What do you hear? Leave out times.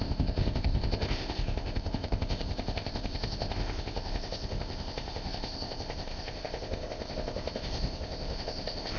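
Helicopter running steadily with a rapid rotor beat as it comes in to land.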